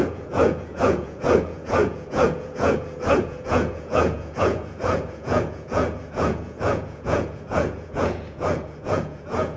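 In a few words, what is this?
breath chant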